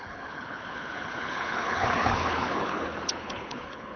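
A car passing by on the road: its tyre and engine noise swells, is loudest two to three seconds in, then fades away. A few light clicks near the end.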